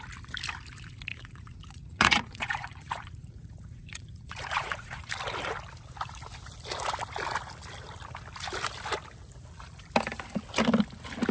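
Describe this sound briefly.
Shallow muddy water sloshing and splashing in irregular spells, with a couple of sharp slaps.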